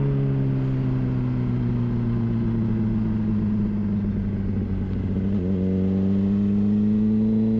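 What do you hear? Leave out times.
Honda CBR600RR sportbike's inline-four engine running under way.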